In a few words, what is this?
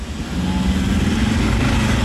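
truck engine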